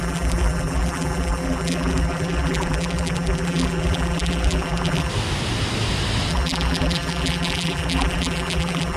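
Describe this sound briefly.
Waterfall plunging over a cliff into a rocky pool: a steady rush of falling water.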